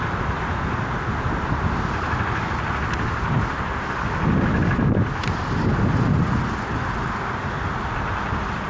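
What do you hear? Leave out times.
Outdoor background hiss with wind gusting on the microphone several times.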